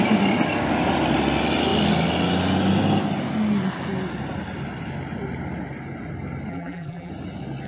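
Diesel engine of an International cabover semi tractor pulling a box trailer away, loud at first and fading steadily as it moves off.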